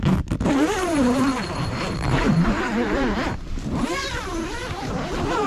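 Gazelle T3X tent's door zipper being pulled open in two long strokes: a buzzing whose pitch wavers up and down with the speed of the pull, after a few clicks at the start.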